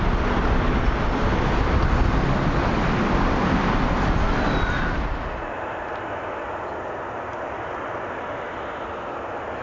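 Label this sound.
jet airliner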